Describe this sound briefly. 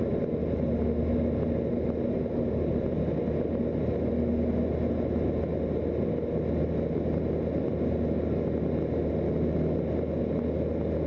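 Cessna 172's piston engine and propeller running steadily at full takeoff power through the takeoff roll and climb-out, heard from inside the cockpit.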